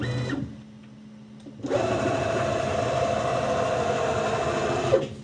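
CNC router's stepper-driven axes making rapid travel moves after the engraving pass: a brief whine near the start, then a louder, steady whine of about three seconds that stops with a short click.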